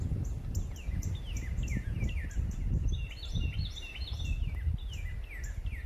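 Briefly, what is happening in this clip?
Woodland birds singing: many short, quick downslurred chirps repeated throughout.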